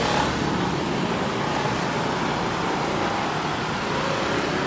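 Steady road traffic noise: motor vehicles running in an even, continuous rush, with no single event standing out.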